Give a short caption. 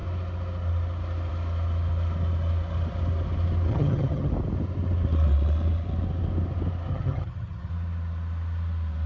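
Diesel engine of a Komatsu D31 crawler bulldozer running steadily while it pushes dirt.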